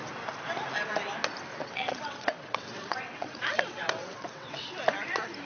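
A horse's hooves clip-clopping on an asphalt street as a horse-drawn carriage passes, a string of sharp, irregular clacks.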